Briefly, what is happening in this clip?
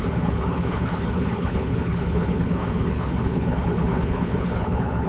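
FANUC CRX collaborative welding robot arm moving under its servo motors to a taught position.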